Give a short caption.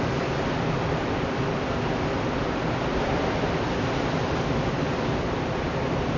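Pacific Ocean surf breaking over a rocky shoreline: a continuous, steady rush of waves and white water, swelling only gently, with no single distinct crash standing out.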